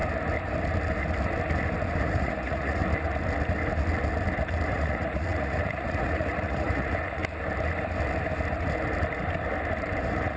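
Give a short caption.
Steady wind rushing and buffeting over a GoPro camera's microphone as a bicycle speeds downhill, with a deep rumble under road and tyre noise.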